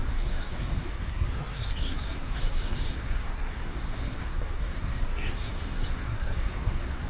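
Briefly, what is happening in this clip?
Steady low background noise with faint, short bird chirps scattered through it.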